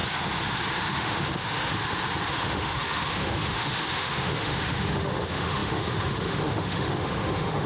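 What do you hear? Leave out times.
Wind buffeting the microphone in a steady low rumble, with waves breaking on a pebble beach.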